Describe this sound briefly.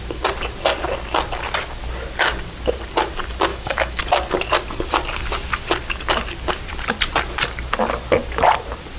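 Close-miked eating sounds.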